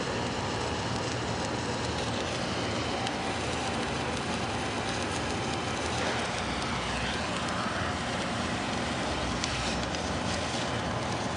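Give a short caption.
Submerged arc welding running: a steady, unbroken noise from the arc burning under its blanket of granular flux and the welding machinery, with a faint steady tone.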